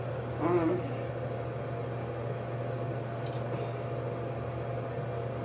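Steady low mechanical hum with faint steady tones above it, running throughout; about a second in, a brief murmur of a voice.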